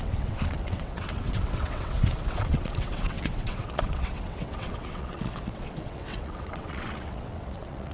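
Hoofbeats of a Peruvian Paso mare gaiting on grass, a quick run of clip-clops that thins out and softens about halfway through as she slows to a walk and stops.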